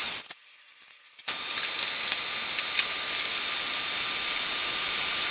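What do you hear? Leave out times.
1952 Logan 920 metal lathe turning a hemlock blank as the tool-post cutter shaves it into cone pulley steps.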